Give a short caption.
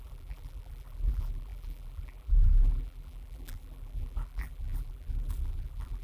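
Rotring 600 0.5 mm mechanical pencil writing on grid paper, with the volume turned up: light scratching and ticking of the lead against the paper over low rumbly handling bumps.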